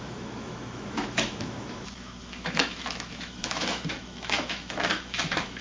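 A cat's claws catching and scratching on the carpet-covered post and platforms of a cat climbing tree as it climbs: a few scattered scratchy clicks at first, then a quick irregular run of them from about halfway through.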